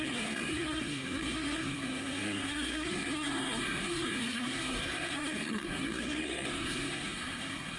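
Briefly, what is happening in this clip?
ATV engine revving up and down repeatedly under load while riding through sand.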